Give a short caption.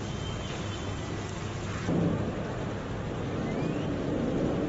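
Steady hiss of food sizzling in hot oil in a cooking pan.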